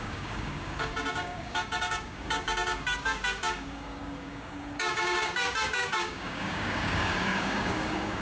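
Private bus horn sounding in runs of rapid short honks, several runs between about one and three and a half seconds in and a louder run of about eight quick honks around five seconds in. The bus's engine and tyre noise then swells as it passes close.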